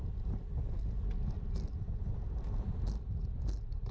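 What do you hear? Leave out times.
Loud, steady wind rumble on an action camera's microphone while riding at race speed on a bicycle, with scattered short clicks.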